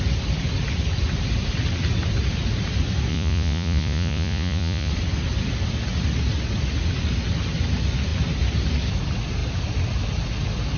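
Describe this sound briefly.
Water falling in thin streams down a stone-clad water-wall fountain and splashing into a swimming pool: a steady, even splashing hiss over a low rumble.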